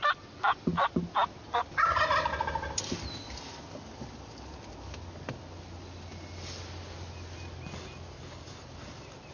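A run of about eight short, sharp turkey yelps, then a wild turkey gobble: a fast rattling call that falls in pitch, about one and a half seconds in.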